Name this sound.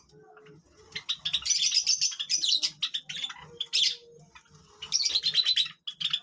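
java sparrow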